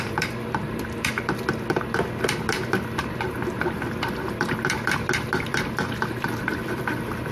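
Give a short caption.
Boiling water poured into a thermal lunch jar to preheat it, the filling sound rising in pitch, over a steady low hum.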